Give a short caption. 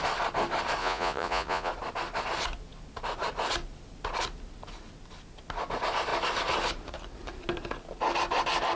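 Sandpaper on a hand sanding bar rubbed back and forth over a paper rocket body tube in quick, even strokes.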